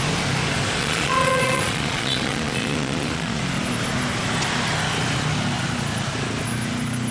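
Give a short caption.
Road traffic passing close by, mostly motorcycle and car engines.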